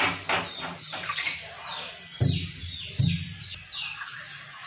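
Birds chirping repeatedly in short, falling calls, with two dull knocks about two and a half and three seconds in.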